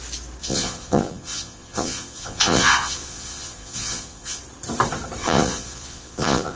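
Wooden spatula and wooden spoon stirring and scraping crumbled seasoned laver (gim) around a frying pan, in irregular scrapes and light knocks about once a second.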